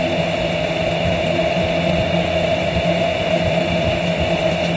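Steady low background hum with a faint constant whine, unchanging throughout: room tone, with no distinct handling sounds standing out.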